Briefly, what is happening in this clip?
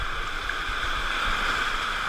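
Steady rushing, churning water of a wild-river water-ride channel, heard from right at the water's surface as the camera is carried along with the current.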